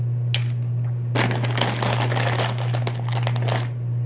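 Plastic packaging of a pair of swim goggles crinkling as it is handled, for about two and a half seconds starting about one and a half seconds in, after a single click. A steady low hum sits underneath.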